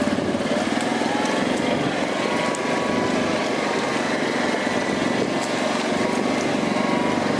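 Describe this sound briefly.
Four-wheeler (ATV) engine running steadily as it is ridden, with a whine that wavers a little in pitch as the speed changes.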